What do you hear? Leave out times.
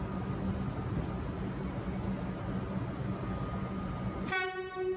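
V/Line VLocity diesel railcars standing at the platform, their engines and equipment running in a steady drone with a constant hum and a thin high whine.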